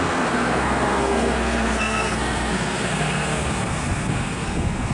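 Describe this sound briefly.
Intercity buses and trucks driving past on a road.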